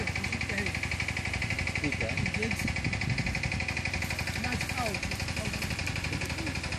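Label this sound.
engine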